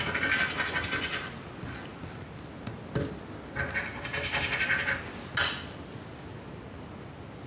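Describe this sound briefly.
Scratch card's coating being scraped off in two spells of brisk scratching.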